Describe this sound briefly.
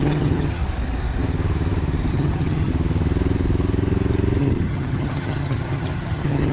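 Motorcycle engine running on a dirt trail at a fairly steady throttle, its note dipping briefly several times, as when the throttle is eased off.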